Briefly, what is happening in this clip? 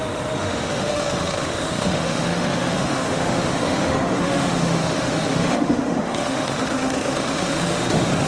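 Sonalika DI 745 III tractor's three-cylinder diesel engine running hard as it hauls a heavily loaded soil trailer over rough ground.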